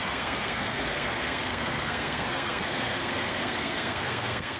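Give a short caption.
Heavy downpour.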